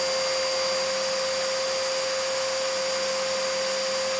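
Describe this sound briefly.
Vacuum cleaner running idle, with no suction work: a steady high motor whine over rushing air.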